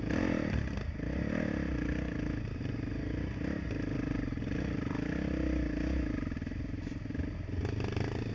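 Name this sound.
dirt bike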